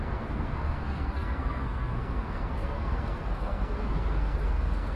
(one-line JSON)
{"title": "Oslo, Bispegata, Road traffic", "date": "2011-06-05 19:28:00", "description": "Norway, Oslo, road traffic, cars, buses, binaural", "latitude": "59.91", "longitude": "10.75", "altitude": "7", "timezone": "Europe/Oslo"}